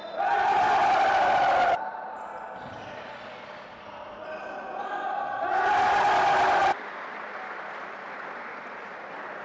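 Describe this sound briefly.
Basketball game sound in a reverberant sports hall: a ball dribbling and players' voices.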